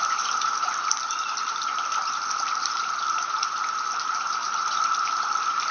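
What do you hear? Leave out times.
Two-tier garden fountain running steadily, water splashing from the upper bowl into the lower basin.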